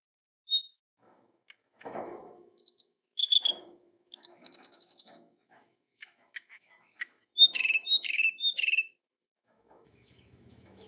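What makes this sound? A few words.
starling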